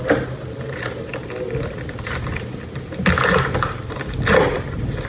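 Trading cards and a foil card-pack wrapper being handled by hand: soft clicks and rustles of cards, with two louder crinkling rustles a little past halfway.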